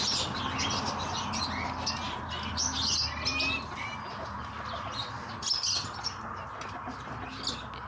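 Birds chirping on and off in short high calls, with a sharp click about halfway through and another near the end.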